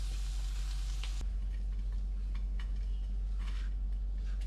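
Japanese egg tofu and oatmeal crumbs sizzling in a pan as a spatula stirs them, cutting off about one and a half seconds in. After that come a few light clicks and taps over a steady low hum.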